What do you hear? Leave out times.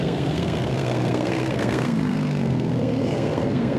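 Dirt bike engines running and revving up and down repeatedly as the bikes push through mud.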